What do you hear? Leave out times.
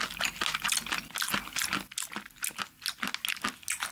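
Close-miked chewing of rainbow cheese with crunchy candy sprinkles.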